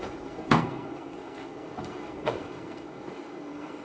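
A sharp clunk about two thirds of a second in, the loudest sound, and a weaker one about two and a half seconds in, like a door or latch knock, over a faint steady hum.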